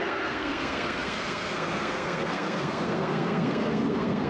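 Aermacchi MB-339 jet trainers with Rolls-Royce Viper turbojets passing by: a loud, steady jet roar that deepens in pitch as they go past.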